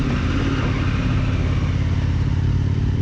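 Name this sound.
motorcycle engine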